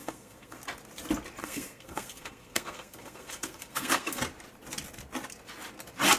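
A shrink-wrapped cardboard box being handled: scattered rustles of the plastic wrap and a few soft knocks, louder about four seconds in and again near the end.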